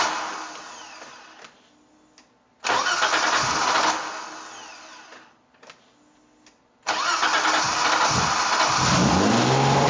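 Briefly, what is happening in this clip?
BMW E30 inline-six with individual throttle bodies starting up.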